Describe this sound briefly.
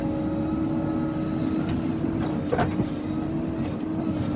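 Diesel engine of a JCB 4DX backhoe loader running steadily under working load as it digs and loads soil, with a few sharp knocks from the bucket and the steel tractor trolley.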